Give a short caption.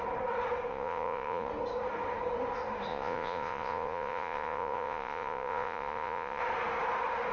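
Piccadilly line 1973 Stock tube train running through a tunnel, heard from inside the carriage.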